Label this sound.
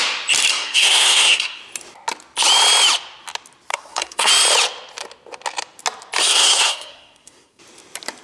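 impact wrench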